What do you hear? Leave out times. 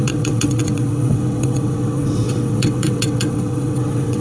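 Metal tip of a small screwdriver tapping lightly on the solder joints and connector pins of a throttle body's mass air flow sensor circuit board while dabbing on flux.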